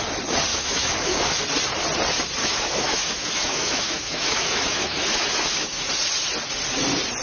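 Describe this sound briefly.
Pressure-washer jet spraying the painted cab and grille of a Volvo FH truck, rinsing off the soap: a steady, high hiss of water on the panels.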